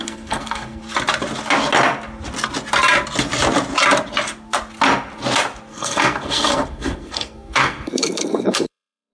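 Hollow wood-grain plastic slats knocking and clattering together as they are handled and stacked on a wooden table: a run of sharp knocks and taps, several a second. In the last few seconds the sound breaks into short bits separated by silence.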